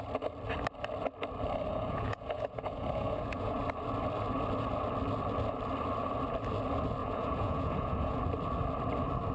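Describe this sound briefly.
Wind rushing over the microphone of a bike-mounted camera on a fast road-bike descent.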